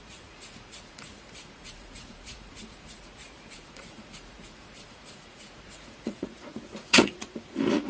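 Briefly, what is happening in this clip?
Small screwdriver working at the screws in the plastic head of a laser air-assist pump, with light ticking and scraping of the tool and the handled housing.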